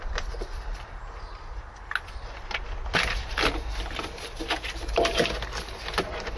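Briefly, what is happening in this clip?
Hands working among the plastic parts and wiring of an engine bay: scattered light clicks, taps and rustling.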